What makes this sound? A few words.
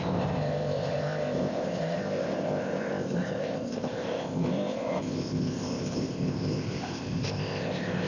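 off-road vehicle engine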